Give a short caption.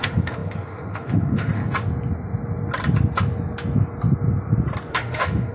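Irregular sharp metallic clicks and taps from a spanner working the alignment bolts on a microwave antenna mount during fine alignment.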